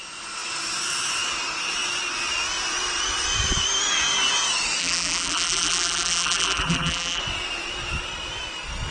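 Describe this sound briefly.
Cinewhoop FPV drone's motors and ducted propellers whining in flight, the pitch wavering up and down with throttle. Wind buffets the microphone in a few low thumps.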